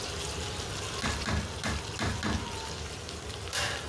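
Onion and tomato masala sizzling in a karahi, with a quick run of about five sharp spatula taps and scrapes about a second in as ground spices are knocked off a plate into the pan, and one louder knock near the end.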